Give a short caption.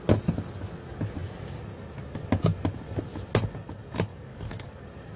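A run of irregular sharp clicks and taps, about fifteen of them.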